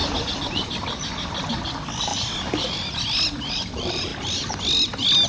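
A bird singing: a quick run of short, high notes, then a string of repeated arching chirps, about three a second, that grow louder near the end.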